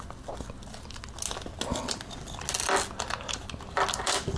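Small clear plastic bag crinkling as fingers pick and pull at the paper sticker sealing it, a run of irregular sharp crackles, the loudest about three seconds in and near the end.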